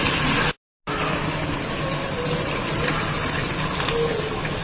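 Water poured into a pan of rajma (kidney-bean) curry, a steady pouring hiss that drops out briefly about a second in.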